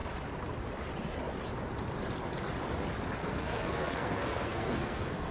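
Sea waves washing and splashing against breakwater rocks, with wind noise on the microphone and a few brief hissing splashes; it grows a little louder near the end.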